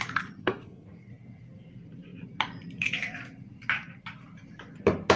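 Eggs being cracked and their shells broken open by hand over a mixing bowl: a series of short, sharp cracks and clicks, the loudest cluster about five seconds in.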